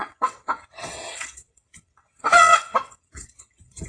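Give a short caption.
Chicken clucking.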